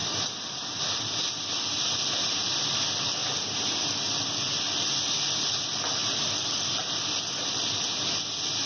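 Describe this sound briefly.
Chopped water spinach (kolmi shak) sizzling as it fries in oil in a steel kadai while being stirred with a metal spatula: a steady hiss that briefly dips a few times.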